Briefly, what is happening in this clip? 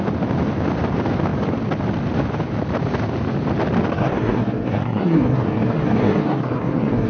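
Wind buffeting the microphone of a moving vehicle, a steady noise with the vehicle's road and engine noise beneath it.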